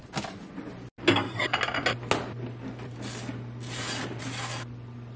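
Table knife scraping peanut butter across a slice of toast: three or four rasping strokes in the second half, over a low steady hum. Before that, a few clicks and knocks of jars being handled on a pantry shelf.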